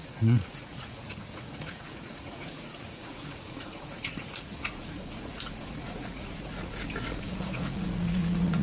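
Eating by hand from a paper plate: a brief voiced 'mm' about half a second in, then a few faint clicks of fingers and chewing over a steady high hiss. A low droning hum swells near the end.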